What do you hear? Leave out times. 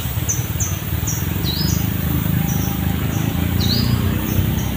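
A small bird chirping.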